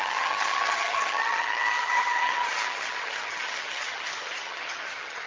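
Audience applauding, with some high-pitched cheering in the first half; the applause then fades away.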